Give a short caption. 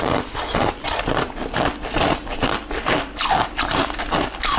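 Close-miked biting and chewing of frozen jelly: many sharp, wet crunches one after another.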